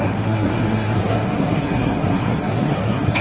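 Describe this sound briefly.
Menumaster commercial microwave oven running: a steady hum from its fan and transformer.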